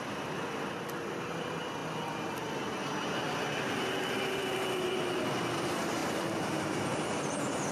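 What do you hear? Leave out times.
Riding inside a tram: a steady loud running rumble with a faint motor whine slowly falling in pitch.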